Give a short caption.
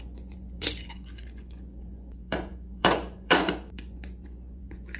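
Eggs cracked against the rim of a bowl: a series of sharp single taps as the shells break.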